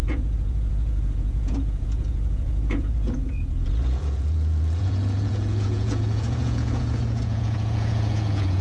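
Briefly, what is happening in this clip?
Tow truck's engine idling with a steady low rumble.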